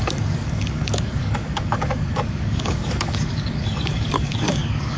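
Light plastic clicks and taps at irregular moments from handling wire connectors on a heat pump inverter circuit board, such as moving the model plug, over a steady low background rumble.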